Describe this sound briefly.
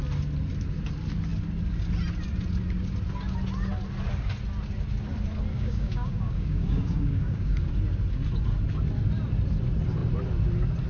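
Steady low rumble inside an airliner cabin.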